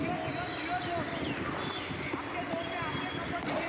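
Several voices chattering, and one sharp crack of a cricket bat striking the ball about three and a half seconds in.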